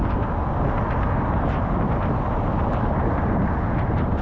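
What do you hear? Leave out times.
Steady wind and road noise from a car driving at speed: tyre noise and wind on the microphone, with no speech.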